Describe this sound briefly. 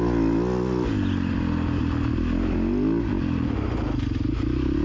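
Husaberg FX450 dirt bike's single-cylinder four-stroke engine under way on a trail ride, its revs rising and falling again and again with the throttle and gear changes.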